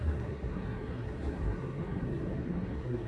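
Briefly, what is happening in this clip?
A car driving at a steady speed: a continuous low rumble of engine and tyre noise.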